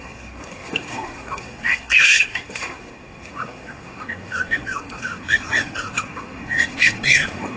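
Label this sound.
puppy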